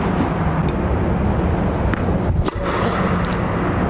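Steady low hum and rushing noise of the ventilation and inflation blower in an air-supported indoor tennis dome, with a few light knocks, the clearest a little past halfway.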